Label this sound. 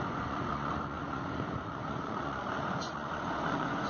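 diesel engine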